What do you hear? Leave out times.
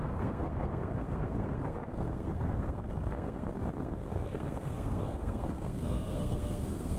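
Wind buffeting the microphone of a moving vehicle, with a steady low rumble of engine and tyre noise on a paved road.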